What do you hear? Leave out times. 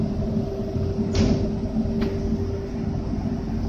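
Automatic spray-coating line for wooden door panels running.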